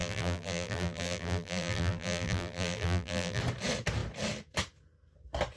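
Hand-operated food chopper with a plastic bowl, its blades chopping greens and peppers: a rapid, continuous run of rattling, scraping strokes that stops about four and a half seconds in, followed by two short sharp knocks.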